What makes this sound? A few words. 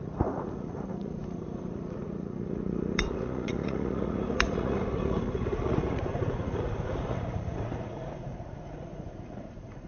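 wrench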